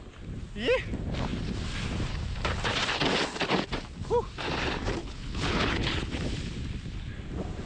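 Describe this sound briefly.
Wind buffeting an action camera's microphone and a snowboard hissing and scraping through powder snow during a downhill run.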